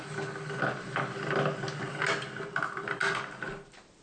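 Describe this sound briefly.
Hitex hand-crank leather splitting machine being cranked, its rollers feeding a strip of bridle leather past the blade to split it thinner. It runs steadily with scattered clicks.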